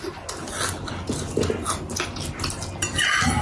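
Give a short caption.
Forks and spoons clinking and scraping on plates in irregular taps while people eat, with chewing between the clinks.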